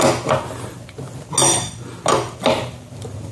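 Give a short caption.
Steel wrench clinking against an exercise-bike pedal and crank arm as the pedal is turned to thread it on.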